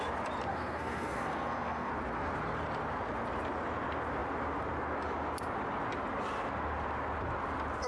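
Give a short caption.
Steady rushing noise with scattered light taps and knocks as hands grab the holds of an artificial climbing wall.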